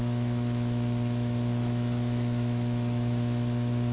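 Steady electrical mains hum with a hiss underneath, unchanging throughout, with no other sound.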